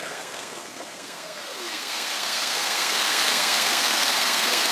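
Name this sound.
running water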